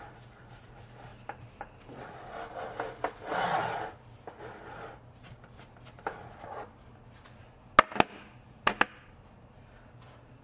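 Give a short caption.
Handling noise at a lever espresso machine during a shot: several sharp clicks and knocks.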